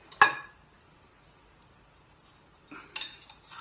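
Metal ladle clinking against a stainless steel soup pot and a glass bowl as soup is ladled out. There is one sharp clink about half a second in, a quiet stretch, then a few quick clinks near the end.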